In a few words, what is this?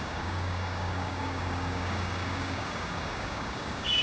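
traffic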